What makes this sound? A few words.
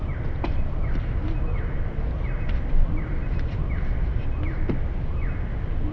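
animal call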